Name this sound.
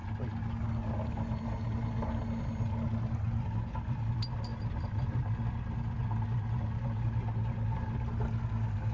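outboard motor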